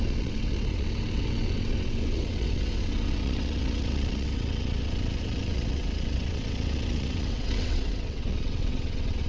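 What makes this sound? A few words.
motorcycle engine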